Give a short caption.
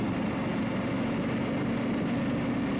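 A small off-road vehicle's engine running at a steady speed as it travels, a loud, even drone that does not change.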